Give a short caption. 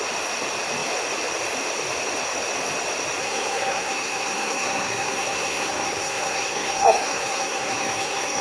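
Steady rushing of a large river flowing, with two thin steady high tones running over it. A single short chirp stands out late on.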